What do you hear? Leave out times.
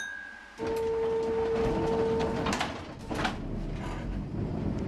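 Inside the cabin of a 1950s Gotha two-axle tram.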